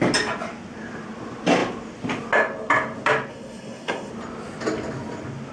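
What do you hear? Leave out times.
Irregular metallic clanks and clicks, about ten sharp knocks with brief ringing, from the fittings of a 1950 Lister D stationary engine being handled while it stands still.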